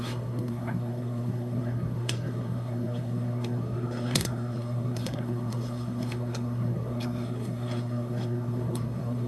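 Scissors clicking and scraping as they push loose keef into a pile, a scattering of light clicks with the sharpest about halfway through. A steady low hum runs underneath.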